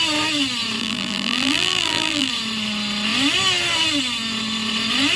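Hongnor nitro engine in an RC car idling at a steady pitch, with about four short throttle blips that rise and fall evenly. It keeps running without stalling, its carburetor being set after a clutch shoe change.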